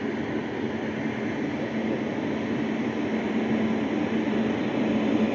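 Amrit Bharat Express passenger coaches rolling past on the rails, a steady running noise of wheels on track that grows slightly louder toward the end.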